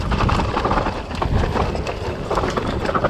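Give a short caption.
Mountain bike ridden down a rough, rocky trail, heard from an action camera: a constant rush of wind on the microphone with the irregular clatter and knocking of tyres on stones and the bike rattling.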